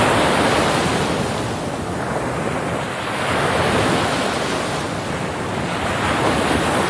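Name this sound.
ocean waves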